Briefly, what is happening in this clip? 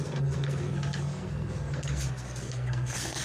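Brown khaki (kraft) paper rustling and crackling as hands fold and handle a paper bag, with irregular sharp crinkles throughout.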